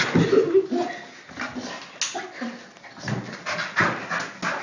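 A dog panting in quick breaths during play, with a few light knocks.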